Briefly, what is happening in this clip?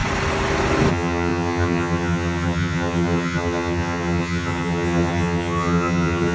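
A steady engine drone, from a fire apparatus or rescue-tool power unit, runs with scattered knocks and clanks of rescue work on the car.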